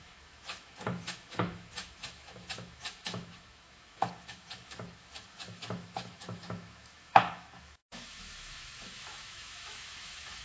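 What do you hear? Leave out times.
Food sizzling faintly in a pan.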